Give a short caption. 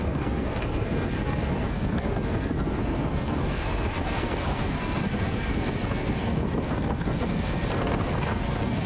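Shatabdi Express train running, a steady loud rush of wind and rolling noise with wind buffeting the microphone.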